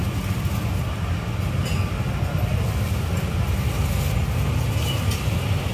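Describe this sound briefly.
Steady low rumble of road traffic, with a few faint clicks over it.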